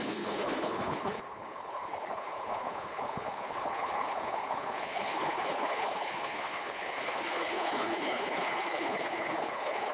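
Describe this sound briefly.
Electric multiple-unit passenger trains passing close by, their wheels running on the rails.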